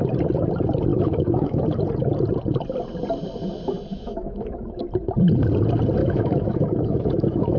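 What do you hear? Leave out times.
Scuba diver breathing through a regulator underwater.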